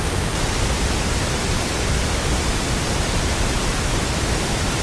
Rte des Bauges, Cusy, France - Grondements du Chéran
Les grondements du Chéran au barrage de Banges .
Auvergne-Rhône-Alpes, France métropolitaine, France, June 2004